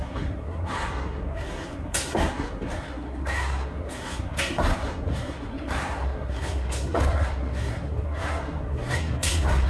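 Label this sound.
footsteps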